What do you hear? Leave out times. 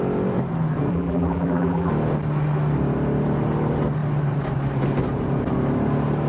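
Turbocharged four-cylinder engine of a heavily modified Mini JCW Challenge 210 race car, heard from inside the cabin, running hard under acceleration. The sound breaks briefly several times, typical of gear changes.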